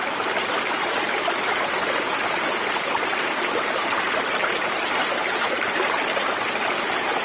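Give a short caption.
Shallow stream running over rocks: a steady, even rush of flowing water.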